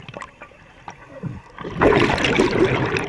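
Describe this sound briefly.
Scuba diver breathing through a regulator underwater.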